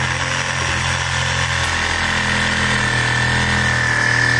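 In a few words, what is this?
chainsaw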